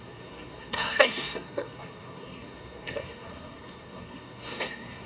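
A person giggling in short breathy bursts, once about half a second in and again near the end.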